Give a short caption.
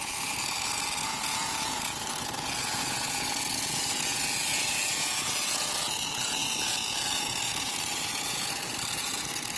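Engines of a group of small motorcycles, mini racing bikes and scooters running together as they ride along a road, heard from one of the moving bikes. The engines run steadily, and some engines rev up and down now and then.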